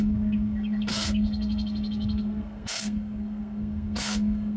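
Wire-feed welder laying four short tack welds on a steel mower deck, each a brief quarter-second crackle, about a second or so apart, over a steady low hum.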